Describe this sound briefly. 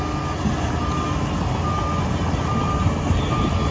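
Heavy diesel machinery running with a steady low rumble as a dump truck tips its load.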